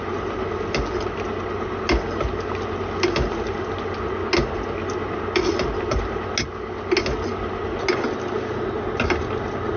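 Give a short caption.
Fish and daikon simmering in broth in a pot on an induction cooker, bubbling steadily.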